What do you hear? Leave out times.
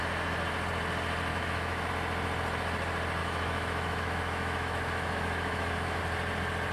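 Engine of a small wooden passenger boat running steadily under way, a constant low drone that holds one even pitch throughout.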